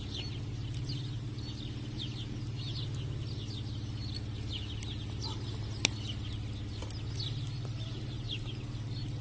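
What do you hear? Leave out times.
Steady low hum with small birds twittering throughout, and a few sharp clicks of a knife against a plate as butter is cut.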